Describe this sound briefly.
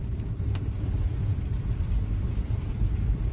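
Car driving slowly on a wet road, heard from inside the cabin: a steady low rumble of engine and tyres.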